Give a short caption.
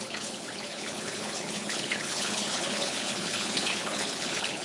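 Tap water running steadily into a stainless steel sink and bowl, splashing over raw cuttlefish tentacles as they are rinsed by hand, with a few small knocks.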